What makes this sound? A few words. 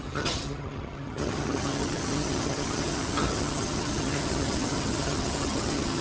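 air suspension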